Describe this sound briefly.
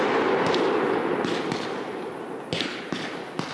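Cake fireworks (multi-shot batteries) firing a dense, continuous barrage of launches and bursts.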